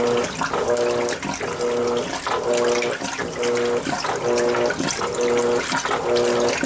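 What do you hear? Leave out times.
Electrolux Premium Care LWI13 washing machine in its wash phase. Water and clothes slosh in the drum while the motor hums in short, even pulses, switching on and off in a quick regular rhythm as the wash action reverses.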